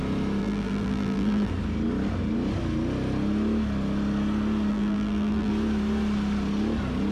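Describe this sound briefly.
ATV engine running under throttle, heard from the saddle: mostly a steady drone, with the pitch dipping and climbing back several times as the throttle is eased and opened over the rough, muddy trail.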